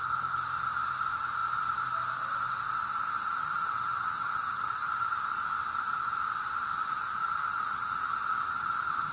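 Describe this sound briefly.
A dense chorus of periodical cicadas singing: a steady, unbroken drone held at one pitch, with a fainter high hiss above it.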